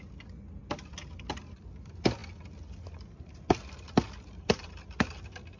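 A machete chopping dry bamboo: about seven sharp, irregular strikes of the blade into the cane.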